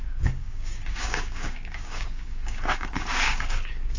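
Cardboard mailer box being cut open and its lid pulled up: scattered short scrapes and clicks, then a longer rasping rustle of cardboard about three seconds in.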